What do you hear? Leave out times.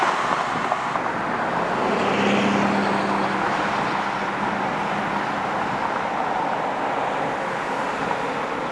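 Outdoor ambience of passing road traffic with wind on the microphone.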